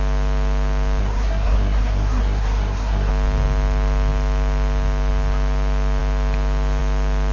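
Steady electrical mains hum: a constant buzzing drone made of many evenly spaced tones, with no speech over it.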